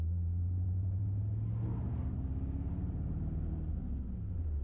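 1932 Ford coupe's 322 Buick Nailhead V8 running under way. Its note climbs about two seconds in and drops back near the end.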